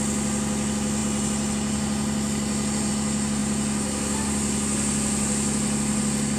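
Diesel dump truck engine running steadily at a constant speed with a low, even drone while the tipper bed is raised to unload sand.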